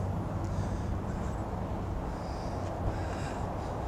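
Steady low mechanical hum under outdoor background noise, even in level.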